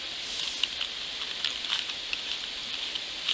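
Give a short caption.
Plastic 2x2 Rubik's cube being turned by hand: faint, irregular clicks as the layers are twisted, over a steady low hiss.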